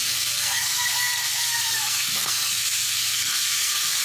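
Steady hissing background noise. A faint, held high tone sounds from about a second in, and a single click comes about halfway through.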